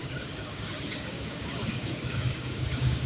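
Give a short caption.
GEU-40 diesel-electric locomotive's engine running with a steady low rumble as it pulls slowly into the platform, getting louder as it draws alongside.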